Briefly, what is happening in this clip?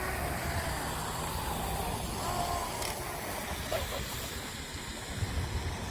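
Small electric RC hydroplane with a brushless motor running out on the water, heard faintly at a distance, its pitch rising and falling with the throttle over a steady low outdoor rumble.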